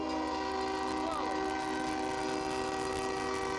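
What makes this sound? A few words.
train horn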